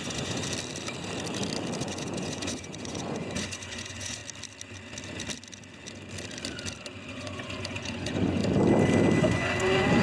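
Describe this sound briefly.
Tamiya F101 radio-controlled F1 car's electric motor and gears whining, rising and falling in pitch as the car speeds up and slows, over tyre and road noise.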